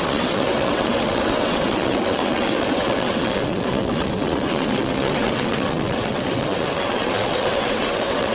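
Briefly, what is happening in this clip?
Long freight train of tank cars and hoppers passing close by at speed: a loud, steady rolling noise of steel wheels on the rails with a steady ringing hum.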